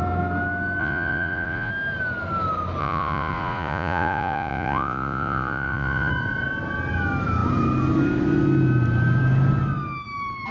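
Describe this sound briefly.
Fire truck sirens on a code 3 response.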